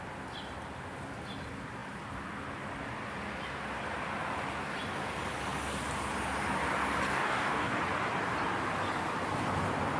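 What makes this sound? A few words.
car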